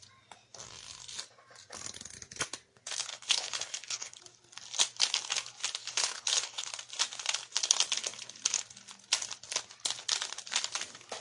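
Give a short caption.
Irregular crackling and rustling from a household object being handled, like something being crumpled, in uneven bursts with several short pauses.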